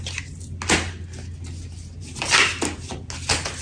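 Tarot cards being handled and dealt from the deck onto a stone tabletop. A single sharp snap comes about a second in, a short flurry of card noise follows about two and a half seconds in, and a few more clicks come near the end.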